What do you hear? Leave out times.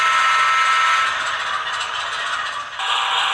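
ESU LokSound decoder's GE diesel prime-mover idle sound playing through an HO-scale locomotive's small speaker: thin and rattly, with no bass.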